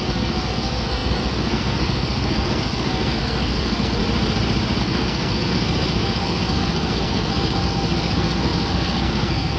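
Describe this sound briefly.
Pakistan Railways ZCU-30 diesel locomotive's air horn sounding in three blasts.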